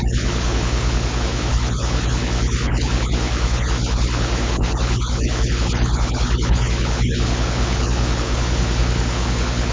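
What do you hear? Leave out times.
Steady static hiss with a low electrical mains hum underneath. No distinct knife strokes stand out.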